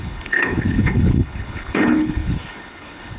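A brass hammer striking a nut threaded onto the shaft end of a David Brown 1200 tractor engine's timing gear, twice about a second and a half apart, the second blow leaving a short metallic ring. The gear is being driven off its shaft with a pry bar behind it, since no puller fits.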